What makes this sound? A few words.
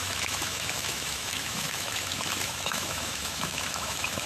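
forest ambience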